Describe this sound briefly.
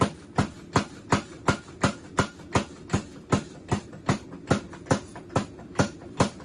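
Homemade 53 lb beam power hammer striking a hot steel bar.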